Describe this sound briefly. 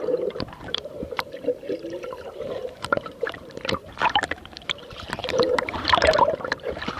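Water sloshing and gurgling around an underwater camera submerged in shallow sea water, coming in irregular surges with scattered sharp clicks and knocks.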